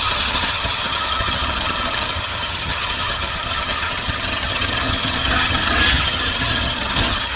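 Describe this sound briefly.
Dirt bike engine running under way, revving up and easing off in several rising runs.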